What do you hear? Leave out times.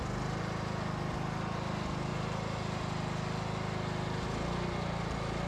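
Troy-Bilt Bronco riding tractor's engine running steadily and fairly smoothly on old, stale gas after sitting unstarted for a year.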